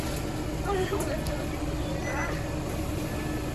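A Scania DC9 five-cylinder diesel bus engine running, heard from inside the passenger cabin as a steady low rumble with a faint steady hum. Faint voices sit in the background.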